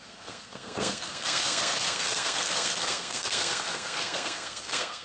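Fabric rustling as trousers are handled and folded, a crackling noise lasting a few seconds, then one short click near the end.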